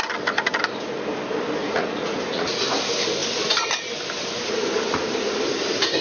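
Stir-frying in a wok with a metal ladle. It opens with a quick run of sharp clanks of ladle on wok, then steady sizzling with a few more clinks and scrapes.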